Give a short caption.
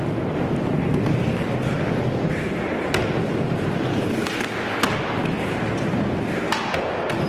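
Skateboard wheels rolling on concrete, with sharp clacks and thuds scattered throughout as boards pop, land and strike ramp edges.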